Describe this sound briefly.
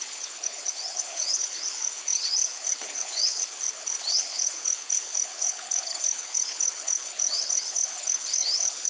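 Insects call in a rapid high pulsing trill, with short high rising chirps repeating.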